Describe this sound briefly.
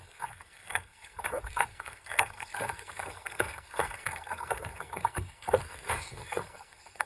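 Water splashing and slapping against a kayak's hull as it runs down a river over small riffles, with irregular knocks and thumps, the loudest late on.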